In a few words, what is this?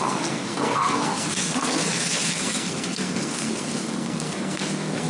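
puppy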